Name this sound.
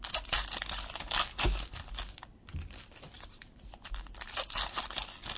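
foil wrapper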